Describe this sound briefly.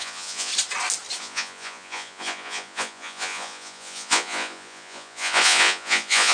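Homemade pipe clamps being handled on a steel-topped workbench: steel pipes and red-painted clamp heads clink and rattle against each other and the bench, with wooden blocks knocked down onto it. The sound is irregular clicks and knocks, bunched into short clattering spells.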